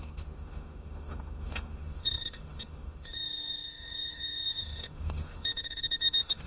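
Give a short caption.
Garrett Ace 250 metal detector beeping as its coil is swept over the ground, one steady single-pitched tone sounding in short chirps and longer held beeps as it picks up a buried metal target. A low steady rumble runs underneath.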